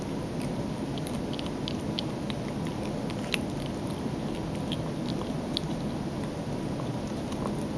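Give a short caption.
A four-week-old kitten chewing raw steak: scattered short, irregular wet clicks and smacks.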